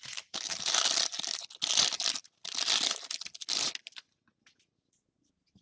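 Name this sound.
card pack wrapper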